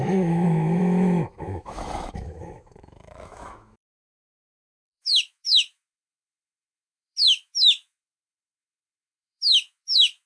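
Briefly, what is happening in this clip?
A large mammal calling in three long calls that rise and fall in pitch.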